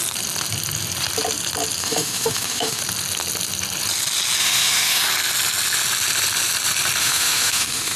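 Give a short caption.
Pork belly sizzling on a griddle plate, with clicks of metal tongs against the plate.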